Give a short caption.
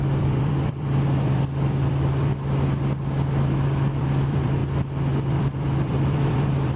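Helicopter in level flight, heard from inside the cabin: a steady, loud drone of engine and rotors with a strong constant low hum under a wash of noise.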